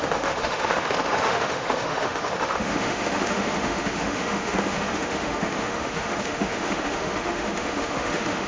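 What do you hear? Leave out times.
Heavy thunderstorm rain falling steadily, a dense even hiss of drops on the camper and awning with no let-up.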